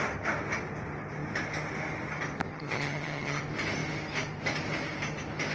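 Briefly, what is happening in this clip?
Passenger train running along the track, heard from aboard: a steady low rumble with scattered clicks of the wheels on the rails.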